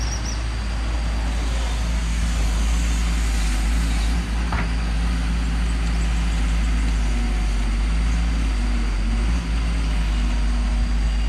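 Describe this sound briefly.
Diesel engine of a wheeled excavator running as it digs and swings loads of soil, its note strengthening and easing with the work.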